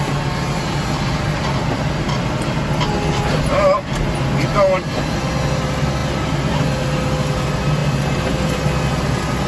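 Kubota tractor's diesel engine running steadily under load, driving a front-mounted snow blower through wet slush, heard from inside the cab as a continuous low drone with a faint steady whine above it.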